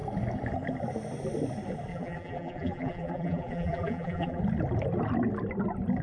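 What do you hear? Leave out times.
Scuba divers' regulator exhaust bubbles heard underwater.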